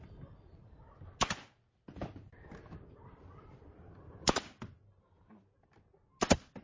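Five sharp knocks on wood, spaced unevenly a few seconds apart, the last two close together near the end, with faint handling noise between them.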